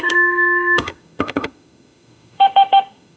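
Avaya 1416 desk phone placing an intercom page: a key click, a steady tone lasting under a second, a few more key clicks, then three quick beeps about two-thirds through as the page channel opens.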